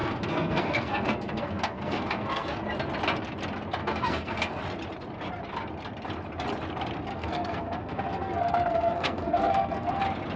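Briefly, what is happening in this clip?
A narrow-gauge locomotive train running, its engine rumbling under a steady clatter and clanking of wheels and wagons on the rails.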